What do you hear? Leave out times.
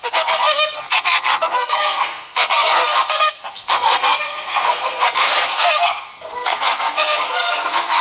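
Mixed flock of American, greater and Chilean flamingos honking.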